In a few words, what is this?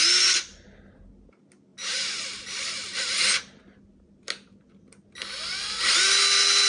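cordless drill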